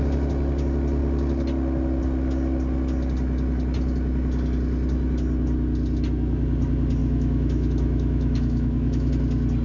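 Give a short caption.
Nissan 370Z's 3.7-litre V6 idling at the exhaust just after starting.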